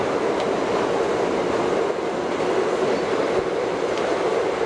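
A steady, loud rumbling noise with no rhythm or pitch to it, like machinery or rushing water, unchanging throughout.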